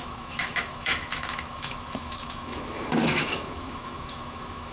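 Light clicks and taps of a small plastic action figure and its parts being handled on a tabletop, with one louder knock about two and a half seconds in.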